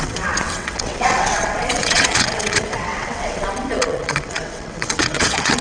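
People talking, with many short sharp clicks and rustles scattered throughout.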